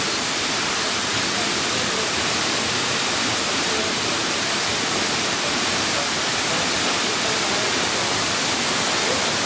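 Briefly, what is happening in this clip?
Steady rushing hiss of a tall waterfall plunging into its pool.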